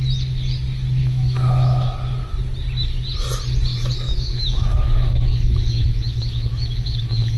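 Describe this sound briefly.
Outdoor ambience.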